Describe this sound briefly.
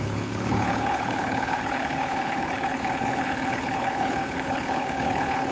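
Cordless jigsaw cutting through a plywood panel, its motor running steadily with the fast rattle of the blade strokes.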